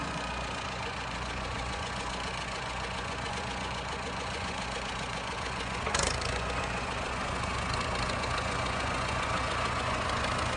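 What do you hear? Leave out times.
DT-75 crawler tractor on the move, its freshly rebuilt diesel engine running steadily.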